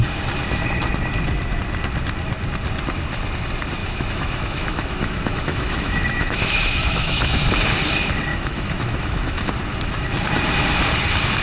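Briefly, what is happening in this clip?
Air rushing past the microphone of a skydiver descending under an open parachute.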